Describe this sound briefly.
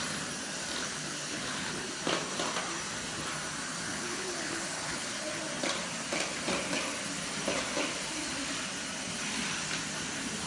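Cordless stick vacuum running steadily, a constant rushing hiss with a high motor whine, crossed by a few short knocks and clatters and brief children's voices.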